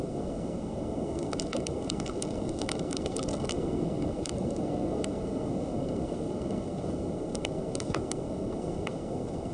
an alder tree with its roots frozen in icy ground
Utenos rajonas, Utenos apskritis, Lietuva, 16 March 2013